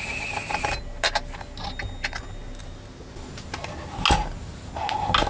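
Light metallic clicks and clinks from a miniature brass model engine being handled, with three sharper ticks; the loudest comes about halfway through.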